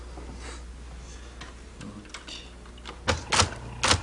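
Electric typewriter keys clacking: after a quiet stretch, a few quick keystrokes start about three seconds in, over a low steady hum.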